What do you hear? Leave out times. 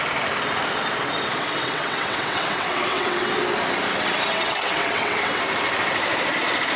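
Steady street traffic noise: a continuous wash of passing motor vehicles.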